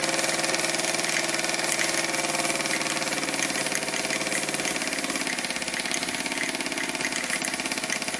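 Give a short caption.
Bowman PW201 live-steam stationary model engine running steadily under steam, a fast even beat of exhaust and mechanical clatter at a constant level.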